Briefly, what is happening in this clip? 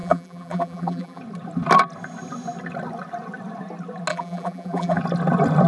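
Underwater sound of scuba breathing.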